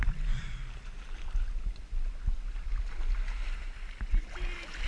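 Pool water lapping and sloshing against a waterproof action-camera housing at the surface: a steady low rumble with a few short knocks. Splashing grows louder near the end.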